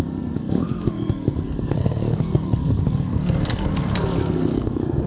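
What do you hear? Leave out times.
Trials motorcycle engine running and being revved up and down in short throttle blips, with a few sharp knocks and clatter.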